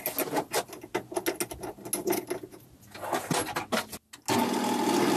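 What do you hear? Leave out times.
Scattered knocks and clicks as the wooden board is handled and set on a drill press table.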